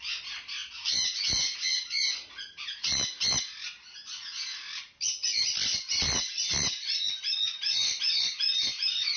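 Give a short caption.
A flock of small caged aviary birds chirping and squawking in a dense, continuous chatter.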